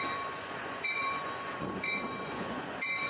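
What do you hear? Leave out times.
Passing train's wheels clicking over rail joints in an even rhythm that speeds up, with a thin steady whine.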